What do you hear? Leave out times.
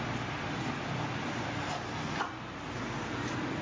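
Cordless ratchet whirring briefly as it runs out a 10 mm fender bolt.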